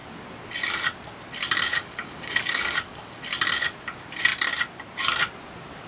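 Six even sharpening strokes, about one a second: a steel hook knife blade drawn along sticky-backed abrasive paper, each stroke a short rasp.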